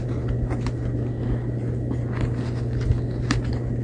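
Light handling noise: a few faint clicks and taps over a steady low hum.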